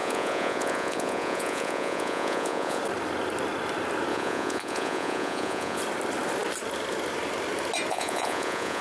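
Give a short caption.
Coal and kindling fire in a small brick forge crackling and popping, with a rushing hiss of flame and air.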